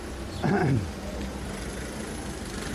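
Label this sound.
car engine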